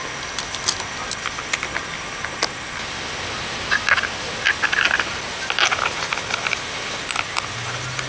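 Scattered light clicks and rattles of a saw chain being handled and fitted by hand around a pole saw's guide bar and drive sprocket, busiest in the middle.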